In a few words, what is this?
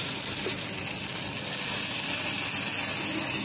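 frying batter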